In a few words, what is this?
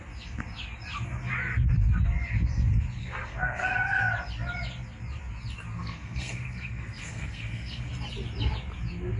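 rooster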